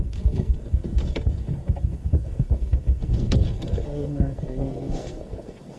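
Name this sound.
knocking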